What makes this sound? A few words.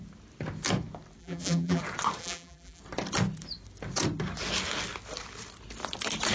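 slime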